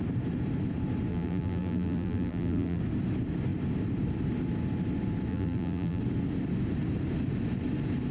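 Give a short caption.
Steady cabin noise inside a Boeing 787-8 airliner climbing after takeoff: the deep, even rush of its GEnx engines and the airflow over the fuselage, with a faint steady hum above it.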